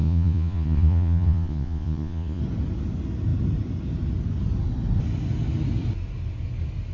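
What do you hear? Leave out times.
Steady low rumble of engine and road noise inside a moving car's cabin.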